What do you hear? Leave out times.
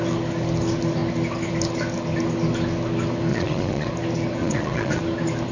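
Pomeranian puppy lapping soft food off a spoon: quick, irregular small wet licking clicks, over a steady low hum.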